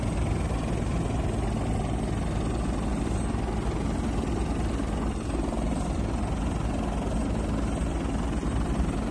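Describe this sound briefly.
Helicopter running on the ground close by with its rotor turning: a loud, steady engine and rotor noise with a thin high whine over it.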